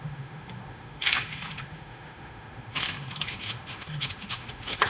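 Soft, short scraping and crinkling handling sounds from a spoon pressing filling into hollowed zucchini halves on parchment paper on a baking tray. One comes about a second in, a cluster follows around three seconds, and a sharper one comes near the end.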